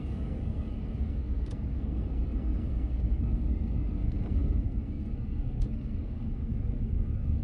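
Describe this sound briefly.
A moving car: a steady low rumble of engine and tyre noise.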